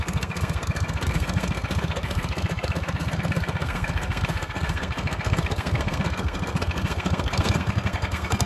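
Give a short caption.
Predator 301 cc single-cylinder four-stroke engine with an open straight exhaust pipe running with a rapid, even firing beat.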